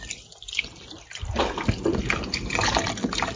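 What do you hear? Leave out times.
Chicken bone broth poured from a carton into a stainless steel stockpot, splashing and trickling faintly onto the chicken pieces in the bottom of the pot.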